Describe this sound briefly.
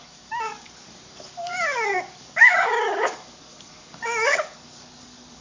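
Cavalier King Charles Spaniel puppy whining and yipping: a string of about ten short, high cries, each falling in pitch, with short pauses between.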